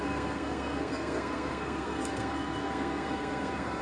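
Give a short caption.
Jet airliner's wing-mounted turbofan engines at takeoff climb power, heard from inside the cabin: a loud, steady rush of noise with several steady whining tones over it.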